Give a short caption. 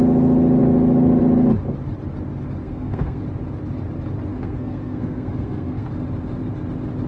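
International 9300 truck's diesel engine running steadily.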